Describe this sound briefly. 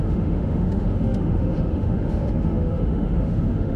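Jet airliner cabin noise in flight: a steady low rumble of engines and airflow, with a faint constant hum.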